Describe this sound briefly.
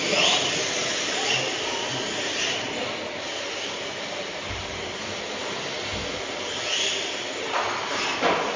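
Electric RC drift cars running laps on a smooth indoor track: a high motor whine that rises and falls as the cars accelerate through the corners and pass, over a steady hiss of tyres sliding.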